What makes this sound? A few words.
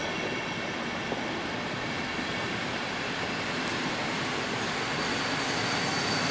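passenger train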